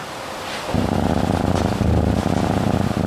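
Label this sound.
cat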